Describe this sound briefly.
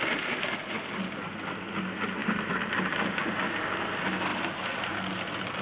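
N gauge model train running on the layout: a steady small-motor whir with a rattle of wheels on the track.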